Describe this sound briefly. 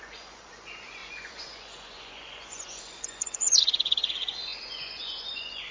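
Several wild birds singing in woodland: bursts of high chirps and trills, loudest in a few spells.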